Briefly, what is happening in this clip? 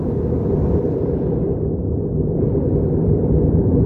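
Steady cabin noise inside an Airbus A320 airliner.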